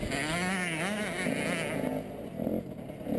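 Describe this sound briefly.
KTM 125 SX single-cylinder two-stroke engine heard up close from onboard the bike, revving hard again and again.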